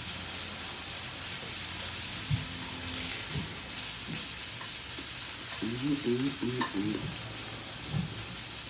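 Food sizzling steadily in a frying pan on the stove, with a few light clicks and a brief muffled hum about five and a half seconds in.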